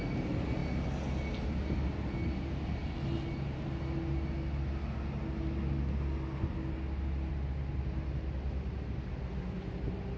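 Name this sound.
engine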